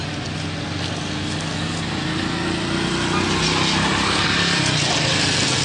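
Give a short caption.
Street traffic noise with a low steady hum.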